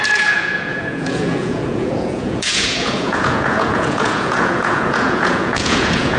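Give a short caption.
Sharp cracks and thuds echoing around a large wooden-floored hall, typical of bamboo shinai strikes and stamping feet in kendo bouts, with three stand-out cracks.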